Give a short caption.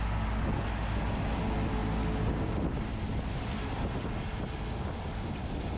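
New Holland T7.315 tractor's six-cylinder diesel engine working steadily under load as it pulls a seven-furrow reversible plough.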